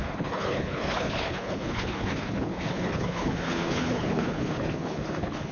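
Robin DR400-140B light aircraft's four-cylinder piston engine and propeller droning on a low pass, growing louder as it nears. Wind buffets the microphone.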